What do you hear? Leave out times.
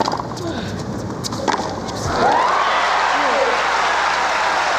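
Tennis rally.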